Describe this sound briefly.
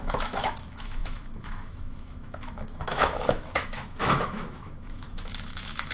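Upper Deck hockey card blaster boxes and packs being opened by hand: cardboard and pack wrappers tearing and crinkling, and cards rubbing and sliding against each other, in irregular bursts.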